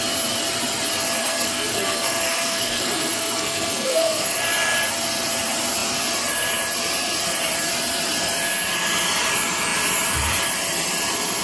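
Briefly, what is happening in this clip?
Vacuum cleaner running steadily with its long crevice nozzle worked along the skirting board and into the carpet corners: a constant motor whine over the rush of suction.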